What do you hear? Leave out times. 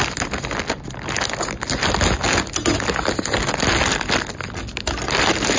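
Plastic poly mailer bag crinkling and crackling as it is handled, with many sharp crackles throughout.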